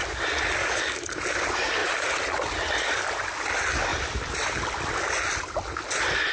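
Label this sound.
lapping water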